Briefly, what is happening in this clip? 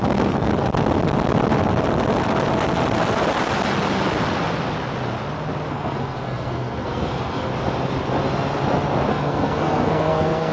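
Onboard sound of a historic open-wheel formula racing car at speed.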